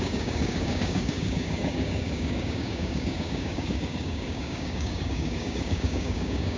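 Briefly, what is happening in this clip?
Union Pacific manifest freight train rolling steadily past at close range: the cars and wheels on the rails make a continuous loud rumble and rattle.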